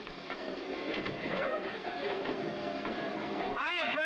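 Upright vacuum cleaner motor running with a steady hum. A loud voice breaks in just before the end.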